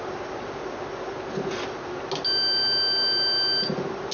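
Fluke 37 multimeter's continuity beeper giving one steady high-pitched beep for about a second and a half, starting about two and a half seconds in, as the probes find a low-resistance path through the transformer's secondary winding. Faint clicks of the probe tips on the solder pads come before and after it.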